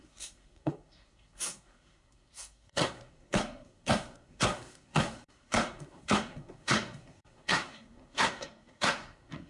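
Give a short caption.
Repeated hammer blows on the rusty drill press, knocking at seized parts to free the chuck.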